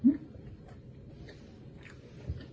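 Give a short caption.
A person chewing a mouthful of fried chicken, with wet mouth smacks and small clicks.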